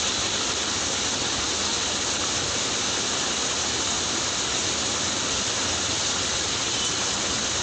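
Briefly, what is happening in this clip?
Steady hiss of water, even and unbroken, with no separate splashes or other events standing out.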